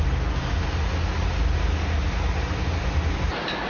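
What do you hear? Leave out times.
Gas-fired three-pass Scotch marine boiler firing during a cold start: a steady, loud roar with a heavy low rumble.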